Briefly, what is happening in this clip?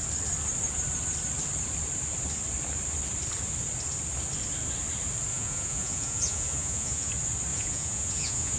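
Steady, high-pitched insect trilling.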